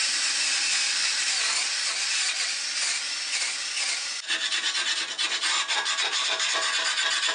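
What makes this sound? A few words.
file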